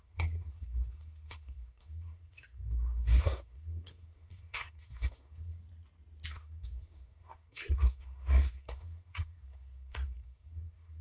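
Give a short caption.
Close-miked eating sounds: slurping and chewing flat wheat noodles in spicy broth, a rapid run of short wet mouth sounds, with spoon and fork handling in a ceramic bowl.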